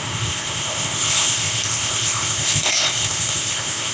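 Butter and spices sizzling in a hot kadai, with a short clatter of pan and steel spoon about three seconds in as a block of butter goes into the pan.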